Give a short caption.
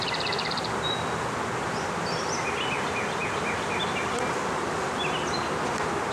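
Honeybees buzzing steadily in a cloud around an open, heavily populated hive.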